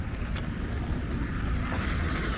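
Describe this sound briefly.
Cars and minibuses driving past on an unpaved dirt road, with engine and tyre noise.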